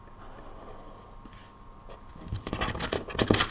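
Fine liner pen drawing lines on paper: faint at first, then a quick run of short pen strokes in the last second and a half.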